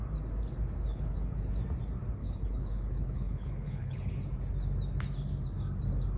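A small bird twittering in a quick run of short, high chirps, about four a second, over a steady low outdoor rumble.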